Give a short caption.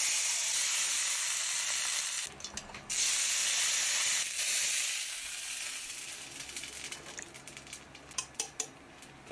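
Kitchen cooking sounds.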